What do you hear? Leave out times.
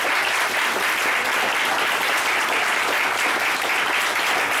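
A small audience applauding steadily, a dense, even clapping.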